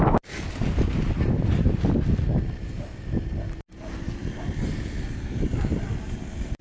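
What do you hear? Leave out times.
Wind buffeting the microphone: a loud, low, rushing rumble with no clear pitch, broken off abruptly several times.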